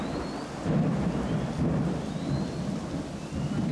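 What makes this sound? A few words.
thunderstorm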